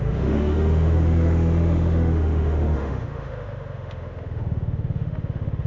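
Motorcycle engine running under way, its pitch falling slightly as it slows. About three seconds in the sound drops away, and the engine settles to a steady idle as the bike comes to a stop.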